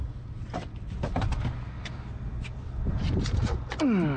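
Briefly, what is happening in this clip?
Clicks and knocks of a flounder being handled and laid against a measuring tape on a fiberglass boat deck, over a steady low rumble.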